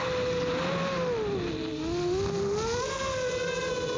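RC plane's motor and propeller whining close to the onboard camera, its pitch sinking about one and a half seconds in and climbing back as the throttle is eased and opened again, over a steady rush of air.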